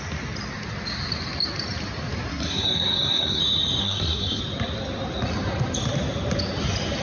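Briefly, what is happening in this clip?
A basketball being dribbled on a hardwood gym court, with voices of players and spectators echoing in the large hall.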